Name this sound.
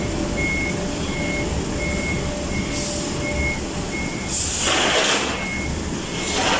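forklift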